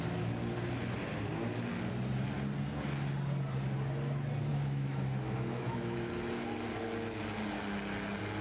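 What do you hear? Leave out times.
Engines of several demolition derby mini trucks and vans revving hard, their pitch rising and falling again and again, with a few sharp knocks of the cars colliding.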